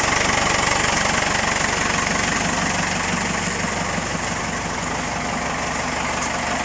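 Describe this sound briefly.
Ford 5000 Super tractor's engine idling steadily.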